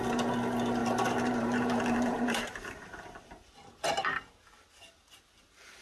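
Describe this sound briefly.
Drill press motor running steadily as a twist bit cuts through leaf-spring steel.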